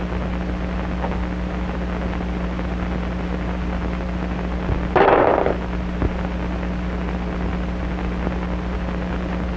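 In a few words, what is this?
footstep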